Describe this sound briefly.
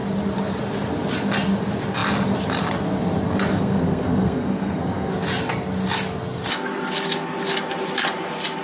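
Knife chopping fresh coriander on a wooden cutting board, irregular taps of the blade hitting the board.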